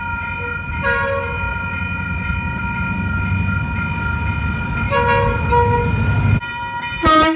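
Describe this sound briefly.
OSCAR H-set electric train horn sounding repeatedly.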